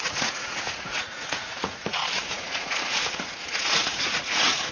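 Plastic bubble wrap crinkling and crackling as it is peeled and pulled off a boxed replica rifle, louder near the end.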